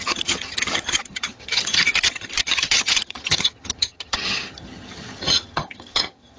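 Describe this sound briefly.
Steel bolts, lock washers and nuts clinking against each other and against a pressed-steel idler pulley as they are fitted and tightened into its holes.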